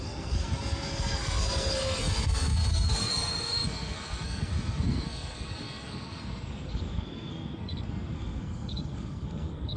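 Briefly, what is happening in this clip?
Freewing T-33 model jet's 80mm electric ducted fan whining as the jet flies past.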